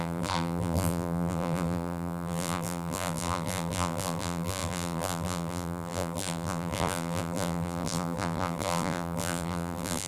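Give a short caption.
Kitchen scissors and a packet being handled and cut open: a run of irregular sharp clicks and snips.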